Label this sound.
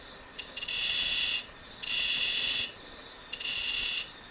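metal detector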